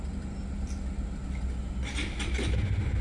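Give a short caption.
A small hatchback's engine running as the car pulls away, its hum slowly fading.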